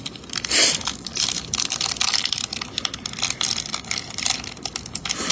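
Foil wrapper of a Magic: The Gathering collector booster pack crinkling and tearing as it is peeled open by hand, with one louder crackle about half a second in and then dense crackling. The wrapper is thick and tight, so it takes some work to open.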